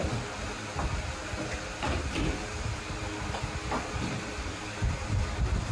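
Hand brush being worked over rounds of stamped flatbread dough, soft irregular brushing strokes over a low rumble, with one sharp click about two and a half seconds in.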